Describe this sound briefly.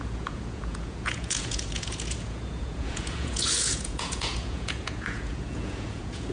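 Small plastic toy capsule being handled and pulled open: scattered light plastic clicks and taps.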